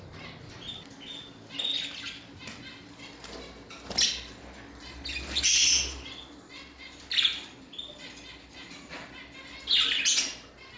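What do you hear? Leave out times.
Caged pet budgerigars chirping and squawking.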